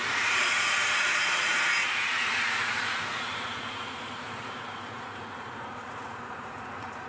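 Harsh rasping of metal being worked on a welding-test pipe joint, loud for about two seconds and then fading away. A steady hiss and hum from the welding work follows.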